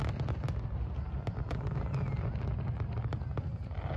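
Fireworks display: many sharp bangs and crackles from bursting aerial shells, scattered irregularly over a constant low rumble of distant explosions.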